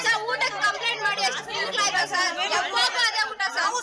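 A group of young women talking over one another in loud, overlapping chatter.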